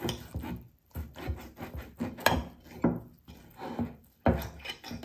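Knife sawing through a cooked steak on a cutting board: a run of irregular cutting strokes and scrapes, with a couple of sharper knocks of the blade on the board.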